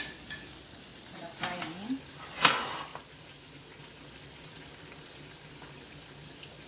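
Kitchen utensil sounds: a metal spoon clinks sharply against cookware a few times, and a louder clatter follows about two seconds in. After that comes soft stirring, as a spoon mixes fried onions and yogurt in a ceramic bowl, over a faint steady hum.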